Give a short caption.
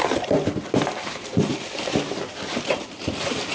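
Cardboard and plastic packaging being handled.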